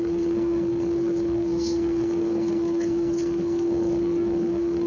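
Cabin noise of an Airbus A330-300 airliner taxiing after landing: the jet engines at idle give a steady, loud rushing rumble with one unchanging hum held over it.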